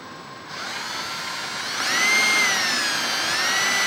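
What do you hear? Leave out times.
Cordless drill boring a hole through a plastic motorcycle inner fender.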